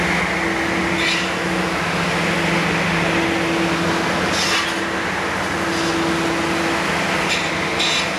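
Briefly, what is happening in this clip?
Rail-mounted tree-trimming machine at work: its engine runs steadily with a low hum, a higher humming tone keeps starting and stopping, and short crackles come now and then as the boom saw cuts into branches.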